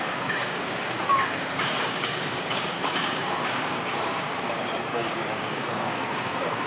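Steady high-pitched chorus of insects shrilling, with a brief faint chirp about a second in.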